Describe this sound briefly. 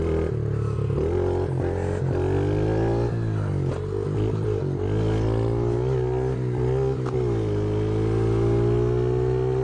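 Yamaha TTR50 pit bike's small single-cylinder four-stroke engine, heard from on the bike while riding.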